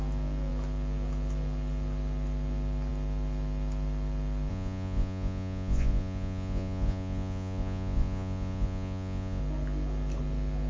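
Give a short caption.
Steady electrical hum: a constant low drone with several steady tones above it, and a few faint scattered clicks.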